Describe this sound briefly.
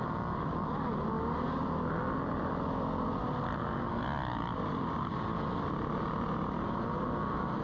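Dirt bike engine running on the move, its pitch rising and falling over and over with throttle and gear changes, with other motorcycle engines around it.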